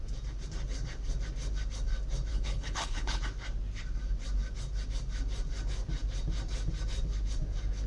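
Small metal tool scraping clean the soldered joint between a copper tube and an aluminium refrigerator evaporator tube, in quick repeated strokes about five a second. The joint is being cleaned so that fresh solder will take.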